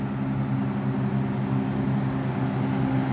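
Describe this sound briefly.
Two coupled Class 170 Turbostar diesel multiple units pulling away under power, their underfloor diesel engines droning steadily.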